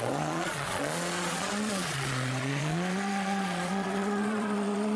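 Ford Escort Mk1 rally car engine under hard throttle through a corner: the revs climb, drop briefly about two seconds in, then climb again and hold high.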